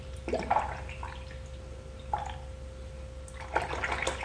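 Antifreeze pouring from a plastic gallon jug into a funnel on a car's radiator filler neck, with a few irregular gurgles and splashes as it fills the cooling system.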